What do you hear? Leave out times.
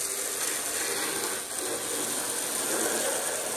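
A garden hose spraying a jet of water onto a car bumper, a steady hiss and spatter of water hitting plastic as the freshly sanded bumper is washed down.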